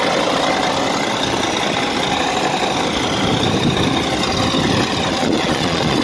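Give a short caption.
Scania R370 tractor unit's 370 hp Euro 6 diesel engine idling steadily, with a few short clicks over the top.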